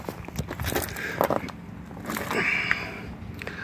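Footsteps and shuffling on loose gravel: a run of irregular crunches.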